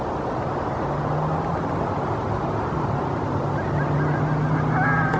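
Coyote chorus howling, with a high held, slightly wavering howl rising in near the end, over a guardian dog's low held howl, all against a steady background rush.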